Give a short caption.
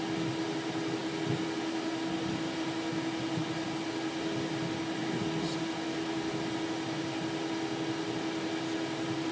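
Steady cockpit noise of a Cessna Citation Excel business jet taxiing, its turbofan engines at idle giving a constant hum with one strong held tone.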